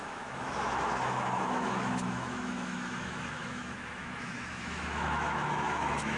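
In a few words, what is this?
jet engine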